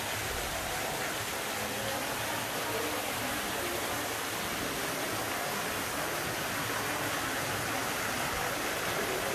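Steady rushing of water falling down an indoor waterfall feature.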